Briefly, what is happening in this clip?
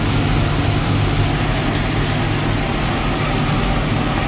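Steady low mechanical hum with an even hiss over it, running without change.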